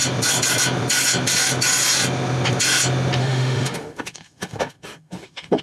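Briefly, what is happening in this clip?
A power saw with a sliding sled cuts a small wooden piece, its motor humming under the choppy cutting noise. After a short, quieter pause, a homemade disc sander runs steadily with a thin whine as a small piece of wood is pressed against the spinning disc.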